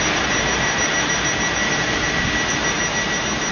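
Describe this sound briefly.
London Midland electric multiple unit standing at the platform with its doors open, its onboard equipment giving a steady hum and rush with several thin high whines.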